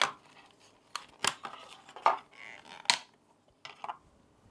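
Stiff clear plastic SSD packaging being pried open and handled: a series of short, sharp plastic snaps and clicks as an NVMe drive is worked out of its tray.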